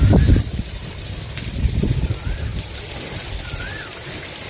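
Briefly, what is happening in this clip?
Water pouring from a homemade PVC-pipe rain shower head, many thin streams falling in a steady, even hiss.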